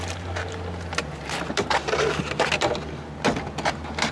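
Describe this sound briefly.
A bag of trailer sweepings, dust and wood chips, being handled: scattered crackles, knocks and clunks.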